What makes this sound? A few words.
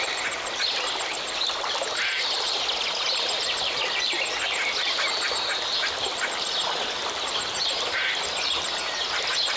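birds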